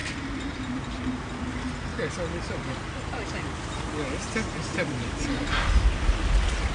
Brighton Marina, East Sussex, UK - Brighton Marina
light wind, fisherman working nearby. recorded on olympus ls11 with em272 clippy external mics.